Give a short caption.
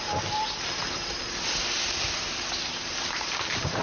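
Elephants feeding in rainforest vegetation: foliage rustling and a few sharp snaps of stems, over a steady high insect drone.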